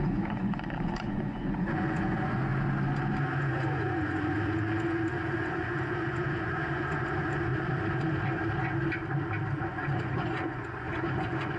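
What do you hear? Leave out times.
Freightliner snow plow truck's diesel engine running steadily while the truck pushes snow.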